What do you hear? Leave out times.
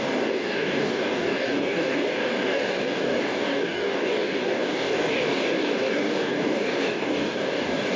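A passenger train of coaches hauled by a ChS7 electric locomotive rolls past at speed, with a steady rumble of wheels on rails.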